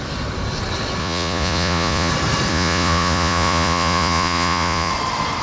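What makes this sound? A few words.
freight train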